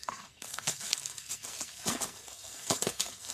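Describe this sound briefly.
Parcel packaging crinkling and crackling as it is unwrapped by hand, with irregular sharp crackles throughout.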